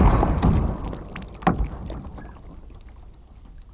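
A water-filled plastic gallon jug burst by a 9 mm air-rifle slug: water splashing and spraying, loud at first and dying away over about a second. A single sharp knock follows a little under two seconds in.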